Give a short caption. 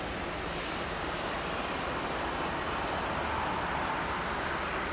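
Boeing 757 freighter's jet engines running at taxi power.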